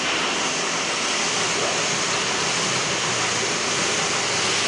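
Steady whooshing machine noise from a lab-scale stainless-steel process kettle running, with a faint low hum under it.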